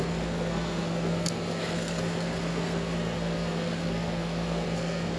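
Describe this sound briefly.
A steady low hum over constant hiss.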